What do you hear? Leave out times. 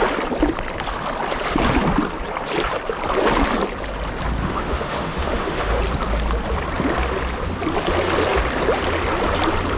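River current rippling and gurgling, a steady rush of flowing water with a low rumble underneath.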